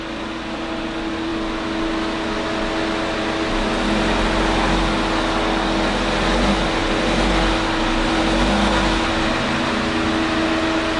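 Engine of a long-wheelbase Citroën Relay van running as the van is driven slowly into the workshop. Its low rumble rises about three and a half seconds in and eases off near the end, over a steady background hum.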